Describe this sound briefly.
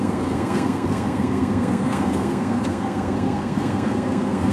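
Domestic cat purring, a steady low rumble while it is scratched about the head and neck.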